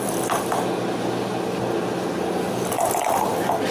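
A ball knocking against the inside of a sisal-wrapped cat track toy as kittens bat at it: two light clicks about half a second in, then a quick clatter of knocks about three seconds in and a few lighter ticks after.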